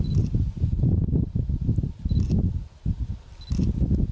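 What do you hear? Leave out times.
Strong wind buffeting the microphone in loud, rumbling gusts that drop out briefly a few times.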